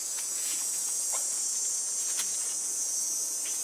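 Steady high-pitched chirring of a chorus of insects in grassland, with a few faint short clicks.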